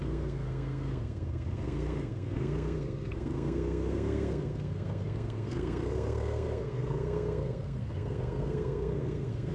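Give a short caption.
Polaris RZR Turbo side-by-side's engine revving hard in repeated rising and falling bursts as it crawls up a rock ledge, with some clatter of tyres on rock.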